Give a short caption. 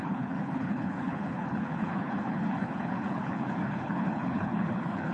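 Claas Lexion 670 combine harvester running as it cuts wheat, a steady machine drone that grows gradually louder as the combine comes closer.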